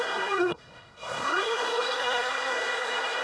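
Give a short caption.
Makita 18V cordless router running at full speed and cutting a groove in a wood board, a steady high whine over the rasp of the bit in the wood.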